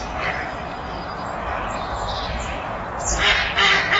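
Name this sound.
songbird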